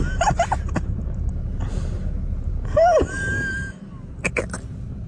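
A person's stifled laughter: a sharp gasp at the start, then short squeaky held-in giggles, with a few clicks near the end.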